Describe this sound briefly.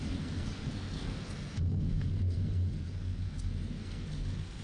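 Thunder rumbling low and long through steady heavy rain in a thunderstorm, with individual raindrops ticking.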